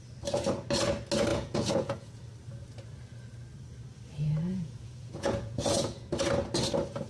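Metal spatula scraping and scooping fried rice against a metal wok, in two runs of quick strokes: about four starting half a second in, and five or six starting about five and a half seconds in.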